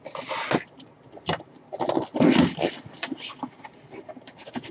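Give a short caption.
A cardboard jersey box being handled and opened: intermittent scraping and sliding of the box and its lid, with scattered taps and rustles.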